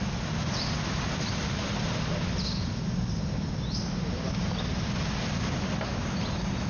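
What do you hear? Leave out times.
Outdoor ambience.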